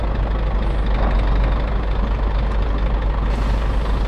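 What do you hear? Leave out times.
Scania tractor unit's diesel engine running at low revs as the truck reverses slowly under the front of a tank semitrailer.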